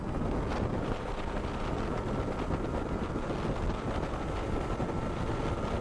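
Yamaha RX 135's two-stroke single-cylinder engine running steadily at highway cruising speed, with wind rushing over the microphone.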